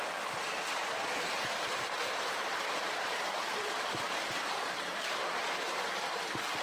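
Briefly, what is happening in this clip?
Steady splashing and lapping of pool water, stirred by a polar bear swimming and pushing a blue plastic tank around in it.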